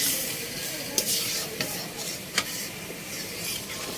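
Spice paste sizzling in a metal wok while a metal spatula stirs and scrapes it, with a few sharp scrapes against the pan. The masala is being fried down (kosha) over a wood fire.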